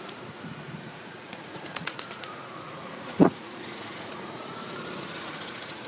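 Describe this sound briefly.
Feral pigeons cooing while they feed.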